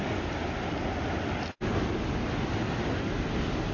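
Mantaro River rapids rushing steadily, a loud unbroken roar of fast water, which cuts out for a split second a little under two seconds in.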